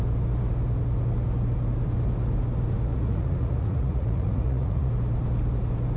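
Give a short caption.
Semi truck's diesel engine and tyre noise heard from inside the cab while cruising at a steady highway speed: an even, low drone with no change in pitch.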